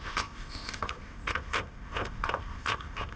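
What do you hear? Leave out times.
Metal clicks and clinks of a socket and ratchet as bolts are turned by hand to fix a plastic housing to a van, coming in quick irregular runs, with scraping and a low rumble underneath.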